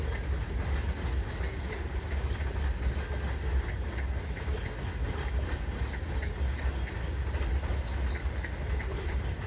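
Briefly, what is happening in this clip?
Covered hopper freight cars rolling past on the rails: a steady low rumble with rapid clicks and clacks from the wheels.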